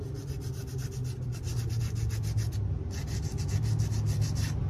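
Hand sanding with coarse 80–100 grit sandpaper on a garden statue's peeling painted surface: rapid back-and-forth scratchy rubbing strokes, with a short pause about two and a half seconds in.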